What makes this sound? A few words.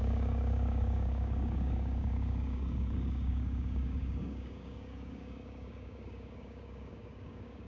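car engine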